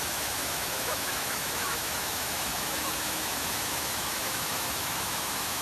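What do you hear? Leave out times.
Water from a large fountain pouring steadily over the rim of its round basin and splashing into the pool below: an even, unbroken rush.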